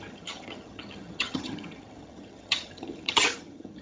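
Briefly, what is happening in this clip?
A person eating catfish head from pepper soup with their fingers: chewing, lip smacks and finger-sucking, heard as irregular sharp wet clicks and smacks, a few of them louder.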